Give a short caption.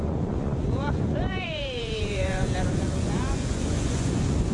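Wind buffeting the microphone of a camera carried by a cable-towed wakeboarder, with water rushing under the board.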